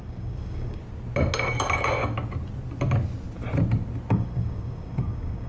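Metal hand tool clinking and clicking against the crank bolt of a kayak pedal drive as the pedal arm is tightened on. There is a short run of ringing metallic clinks about one and a half seconds in, then a few single clicks.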